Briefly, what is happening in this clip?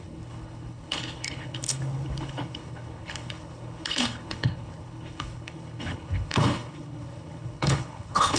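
Hart cordless vacuum running on carpet with a steady motor hum and a held tone.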